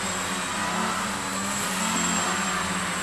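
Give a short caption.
Electric motors and propellers of small foam indoor RC aerobatic planes buzzing, their pitch shifting with the throttle.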